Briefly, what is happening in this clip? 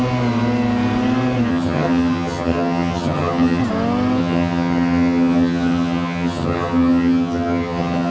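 Snowmobile engine running hard and changing revs over and over as it rides through powder.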